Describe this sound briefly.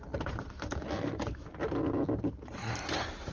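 Scattered clicks and knocks of hard plastic trim and parts being handled and worked loose on a pickup's steering column.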